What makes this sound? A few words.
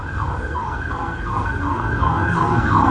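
siren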